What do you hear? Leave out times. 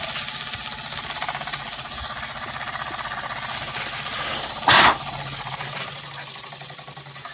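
Antique Buckman twin-cylinder toy steam engine running fast with a steady rapid chuffing rattle.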